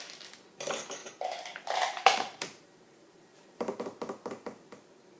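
Kitchen items being handled on a counter: bursts of rustling and clattering, a sharp clack about two seconds in, and a quick run of clicks around three and a half seconds in.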